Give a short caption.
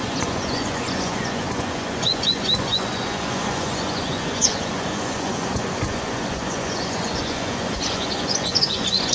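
Red-fronted serin giving high, thin twittering calls in short runs.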